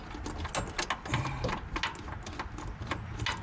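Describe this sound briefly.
Hand wrench working the half-inch intake bolts on a Ford 460 V8: irregular metallic clicks, clinks and knocks of the steel tool on bolts and engine parts, loosened by hand without power tools.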